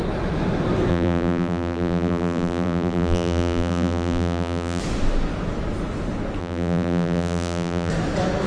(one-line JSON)
{"title": "Bahnhof, Koblenz, Deutschland - station hall ambience", "date": "2022-05-09 13:35:00", "description": "Koblenz main station, Monday afternoon, hall ambience\n(Sony PCM D50, Primo EM172)", "latitude": "50.35", "longitude": "7.59", "altitude": "77", "timezone": "Europe/Berlin"}